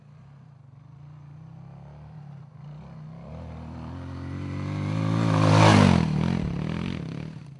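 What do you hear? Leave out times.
Two off-road motorcycles passing close by one after the other, each engine note growing louder as it approaches and fading as it goes.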